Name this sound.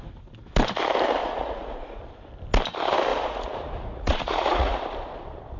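pistol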